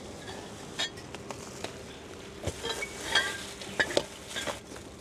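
Groceries being shifted around in paper bags in a car trunk: scattered knocks and light clinks of the items, with rustling of the bags.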